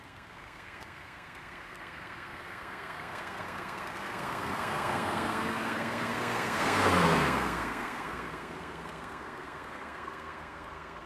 passing cars
cars passing by from both left & right
recorded on Tascam DR-40x
car, engine